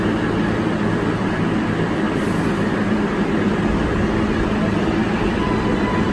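New York City subway 7-line train noise at the platform: a loud, steady rumble, with a faint high tone coming in near the end.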